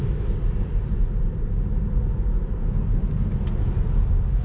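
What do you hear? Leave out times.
Steady road and wind noise inside a Tesla Model 3 Long Range cabin at autobahn speed.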